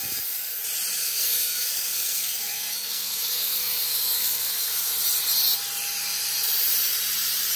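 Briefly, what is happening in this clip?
Electric angle grinder with a thin abrasive disc grinding a small steel part: a steady high hiss of the disc on metal over the motor's steady whine. The hiss brightens and eases a little as the disc is pressed on and eased off.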